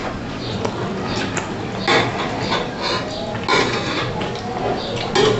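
Cutlery and plates clinking during a meal: two sharp clinks about one and a half and three and a half seconds in, then a few more near the end.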